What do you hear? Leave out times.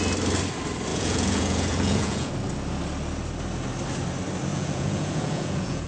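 Wright StreetLite bus heard from inside while under way: the diesel engine runs steadily, with rattling from the body and fittings over the road noise.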